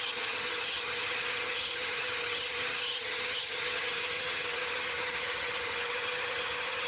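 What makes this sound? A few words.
angle grinder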